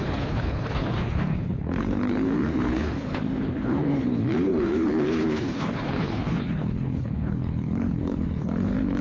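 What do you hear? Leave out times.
Motocross bike engine revving hard, its pitch climbing again and again as the rider opens the throttle and shifts through the gears, heard close up from the rider's helmet.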